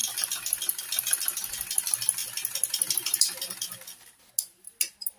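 Maxima half-shuttle sewing machine stitching at a steady pace, a rapid even clatter, running a test seam after its upper thread tension has been tightened to cure bad underside stitching. The clatter stops about three and a half seconds in, followed by a few short sharp snips of scissors cutting the thread.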